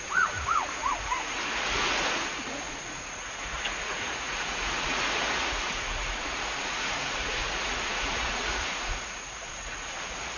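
Small waves washing in over a shallow reef beach, a steady surf wash that swells and eases. A few short high-pitched chirps sound near the start.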